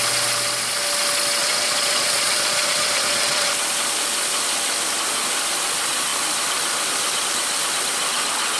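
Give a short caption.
Lego-brick model Walschaerts steam engine running on suction from a vacuum cleaner: the vacuum cleaner's steady rushing noise together with the running of the model's pistons and valve gear, with a faint steady whine that comes and goes.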